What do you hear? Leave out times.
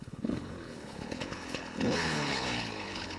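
Off-road racing motorcycle's engine revving up and down over and over as it is ridden, its pitch climbing with each opening of the throttle.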